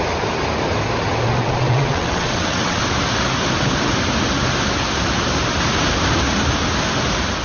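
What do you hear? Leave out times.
Steady rushing noise of heavy rain and running floodwater on a street.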